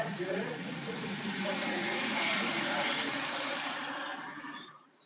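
Loud steady rushing noise with a muffled voice under it, cutting off abruptly about four and a half seconds in, followed by a few sharp clicks.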